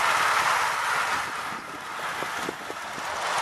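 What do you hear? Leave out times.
Snapper LT11 lawn tractor's small engine running steadily while the tractor pushes snow with its front plow blade, with a constant clatter of clicks and knocks.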